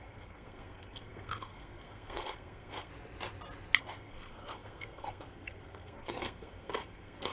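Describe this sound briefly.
Close-mic mouth sounds of biting and chewing a crunchy raw vegetable stick.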